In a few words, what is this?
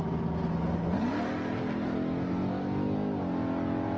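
car engine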